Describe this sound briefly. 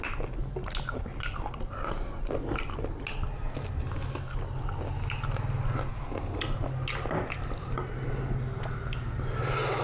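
Close-up chewing and wet mouth sounds of a person eating beef curry and rice by hand: a steady run of lip smacks and tongue clicks.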